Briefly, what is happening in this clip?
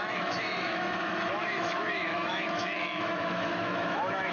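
Several SST 60 tunnel race boats' outboard engines running at racing speed out on the lake, a steady multi-tone drone, with people's voices over it.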